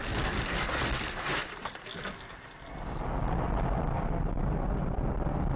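Car crash heard from inside the car through a dashcam: about three seconds of crunching and rattling with sharp clinks like breaking glass and debris, fading out. It then gives way abruptly to a steady low rumble of engine and road noise inside a moving car.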